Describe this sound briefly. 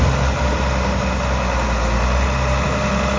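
Excavator's diesel engine running steadily as it swings its arm and scoops with a duckbill bucket, with a few short knocks along the way.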